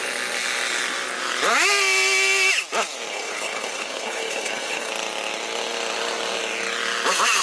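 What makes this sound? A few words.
chainsaw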